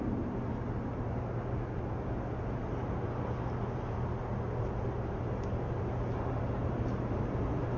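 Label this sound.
ambience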